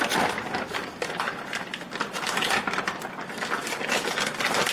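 Plastic zipper storage bag being pulled open and handled, the plastic crinkling and the zip track clicking in quick irregular crackles, loudest just after the start and again near the end.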